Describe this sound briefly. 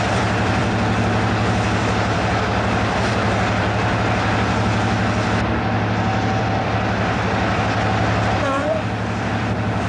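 Class 55 Deltic diesel locomotive running at low revs with a steady, deep drone from its Napier Deltic two-stroke opposed-piston engines.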